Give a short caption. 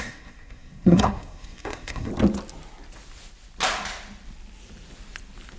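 Handling noise from a coiled pressure washer hose being lifted and unwound.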